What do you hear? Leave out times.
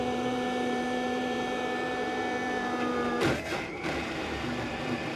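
Restaurant mixer grinder running, its motor a steady whine of several pitches, as it blends egg whites and oil into mayonnaise with oil poured in while it turns.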